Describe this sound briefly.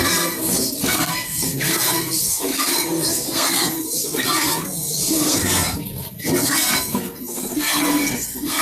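A cow being milked by hand.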